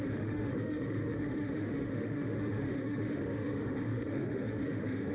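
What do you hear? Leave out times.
Steady wind rush and road noise from riding a bicycle on asphalt, heard as low rumbling buffeting on the microphone of a camera moving with the bike. It stays constant, with no distinct events.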